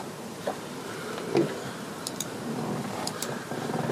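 A quiet room with one sharp click about one and a half seconds in, then two quick pairs of faint high ticks.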